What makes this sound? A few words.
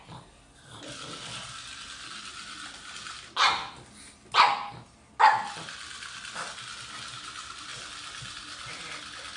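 dog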